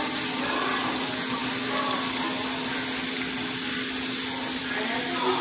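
Steady hiss of rice and shredded chicken sizzling gently in a pan on the stove, with a faint low hum underneath.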